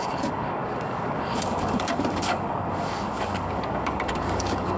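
A flat-blade screwdriver prying plastic push rivets out of a power wheelchair's plastic cover panel: scattered small clicks and taps over steady background noise.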